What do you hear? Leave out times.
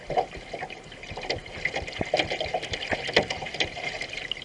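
Water splashing and rushing along the hull of a racing canoe paddled at speed.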